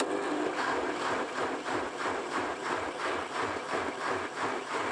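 Electric blender switched on with a click and running loudly, its blade churning grated raw mango with water into juice in a plastic jar, with a regular pulsing in the whir.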